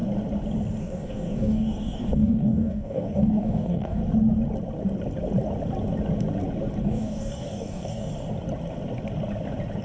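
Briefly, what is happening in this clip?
Scuba diver's regulator breathing heard underwater through a camera housing: a low, muffled bubbling rumble of exhaled air, broken by four short hisses of inhaled breaths.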